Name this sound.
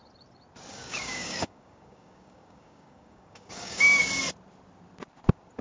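cordless drill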